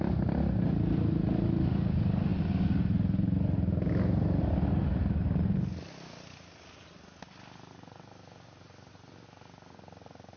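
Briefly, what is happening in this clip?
Yamaha Raptor 700 single-cylinder ATV engine running loud and steady while riding a dirt trail.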